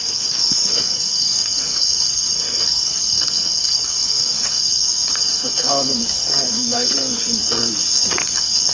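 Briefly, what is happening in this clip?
Steady chorus of night insects, a continuous high-pitched trilling that never lets up.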